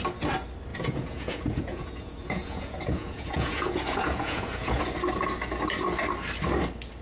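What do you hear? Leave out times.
Wooden beehive frame parts knocking and rubbing against each other and against a wooden frame jig as it is tilted and turned over by hand: irregular light clicks and knocks.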